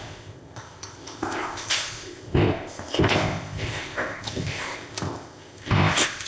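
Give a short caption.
Irregular knocks, taps and clatter of kitchen bowls and utensils being handled.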